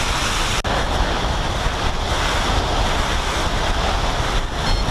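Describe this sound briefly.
Steady rushing wind noise from airflow buffeting the microphone of a camera aboard a small aircraft in flight.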